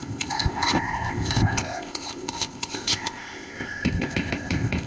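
Metal spoon scraping and clinking against a ceramic bowl as young coconut strips are pushed out into a plastic pitcher, with scattered clinks at first and then a quick run of about eight taps near the end.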